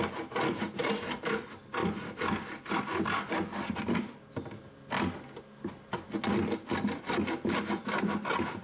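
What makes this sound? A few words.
drill and saw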